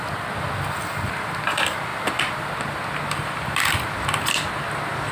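A few scattered light plastic clicks and taps from small toy pieces being handled in a plastic pet-carrier playset, the sharpest just under four seconds in.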